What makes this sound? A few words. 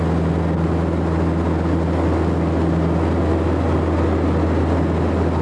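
airplane engine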